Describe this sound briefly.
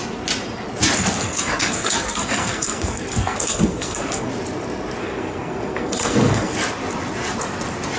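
Dogs (a rottweiler, a rottweiler mix and a schnauzer mix) playing rough together: scuffling with many short clicks and knocks and dog vocal sounds.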